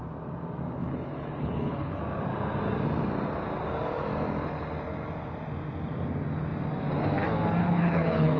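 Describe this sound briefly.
A string of motorcycles riding past one after another, their engines growing louder as they approach.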